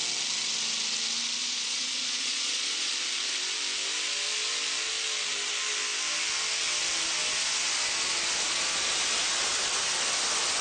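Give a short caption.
Multi-engine supercharged modified pulling tractor under power on a pull.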